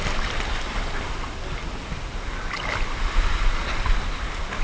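Seawater sloshing and splashing against an action camera held at the surface, with a low rumble from the water buffeting the housing and a louder splash about three and a half seconds in.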